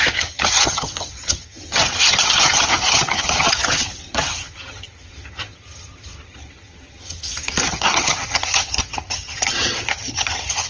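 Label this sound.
paper money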